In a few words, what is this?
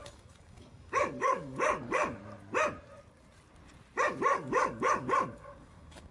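dog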